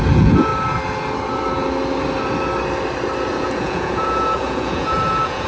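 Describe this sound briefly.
A John Deere combine backing up.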